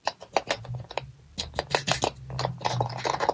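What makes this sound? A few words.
foil wrapper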